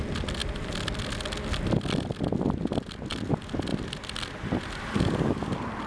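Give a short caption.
Bicycle rolling along a paved road with wind buffeting the microphone.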